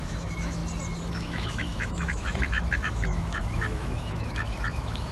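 Mallards calling: a quick run of short, fairly high calls from about one and a half seconds in, lasting some three seconds, over a low steady hum.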